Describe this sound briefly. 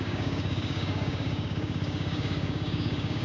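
A small passenger vehicle's engine running under way, heard from inside the cab: a loud, rapid, even chugging that holds steady.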